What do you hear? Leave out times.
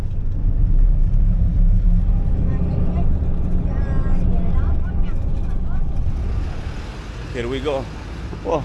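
Steady low rumble of a bus engine and road noise heard inside the moving bus's cabin, with scattered small rattles and knocks.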